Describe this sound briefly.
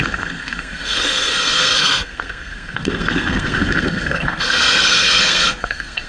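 Scuba diver breathing through a regulator underwater.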